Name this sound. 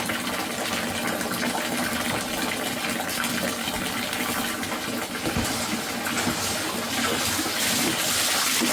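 running water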